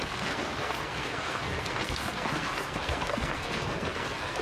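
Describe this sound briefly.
Water lapping and splashing against sandstone rocks and around the kayaks, with paddle blades dipping in the water, heard as a steady wash dotted with many small splashes.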